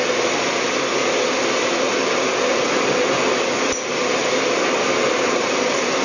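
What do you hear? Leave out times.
Canister vacuum cleaner running steadily, a constant rushing hum.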